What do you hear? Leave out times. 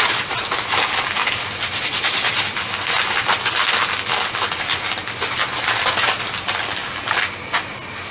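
Rustling and crinkling of heat-pack wrappers and packaging being handled, with many scattered light clicks and taps. The heat packs are air-activated warmers being readied for shipping.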